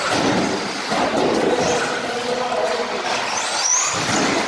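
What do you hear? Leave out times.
Radio-controlled off-road model cars running on an indoor track: a steady run of motor and tyre noise with brief high whines rising in pitch, and several sharp knocks from the cars hitting the track and its borders.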